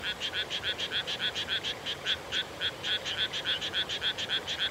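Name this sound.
frog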